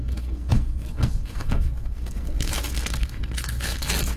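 Trading-card pack wrapper crinkling and tearing as a pack is ripped open by hand, after a few sharp taps of cards being handled in the first two seconds.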